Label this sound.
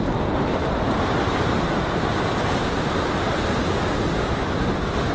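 car road noise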